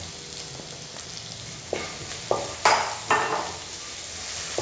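Garlic-ginger paste, curry leaves and pandan leaves sizzling in hot oil in a non-stick pan. From about two seconds in, a wooden spatula stirs and scrapes them in a few short strokes, the loudest about three seconds in.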